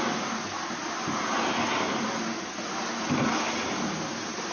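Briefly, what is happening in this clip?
Carpet-extraction cleaning wand on a vacuum hose, drawn in strokes across wet carpet.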